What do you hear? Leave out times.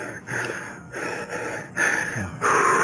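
A man's breathing close to a body-worn camera's microphone: a run of about six quick breaths.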